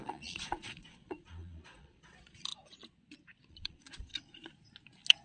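A person chewing tender beef tripe, with small wet mouth clicks and soft irregular sounds.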